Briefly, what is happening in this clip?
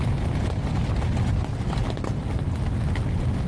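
Wind in the trees as a steady low rumble, with scattered raindrops tapping irregularly on the fabric of a Polish army laavu shelter.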